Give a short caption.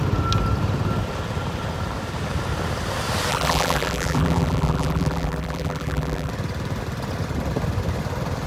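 Road-roller engines running with a steady low rumble while compacting fresh asphalt.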